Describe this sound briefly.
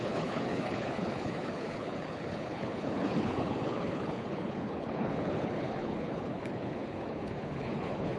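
Ocean surf washing steadily, rising and falling gently, with wind buffeting the microphone.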